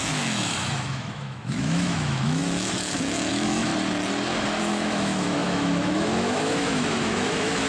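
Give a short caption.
Off-road tuff truck's engine revving hard, its pitch climbing and dropping over and over as the throttle is worked.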